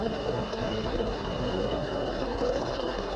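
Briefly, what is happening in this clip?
Go-kart engine at racing speed, heard close up from on board; its pitch falls and climbs again several times as the kart slows and speeds up around the track.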